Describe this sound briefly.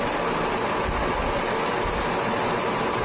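Pot of fish soup at a rolling boil: a steady rushing, bubbling hiss.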